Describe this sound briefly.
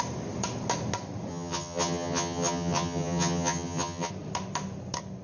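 A thin metal hand tool tapping on the Honda Grand's engine parts at the magneto side.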